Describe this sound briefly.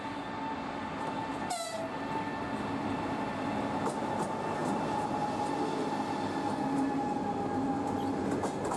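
EP20 electric locomotive and its passenger coaches rolling in slowly while braking to a stop. A steady whine sinks slowly in pitch as the train slows, over the clatter of wheels across rail joints.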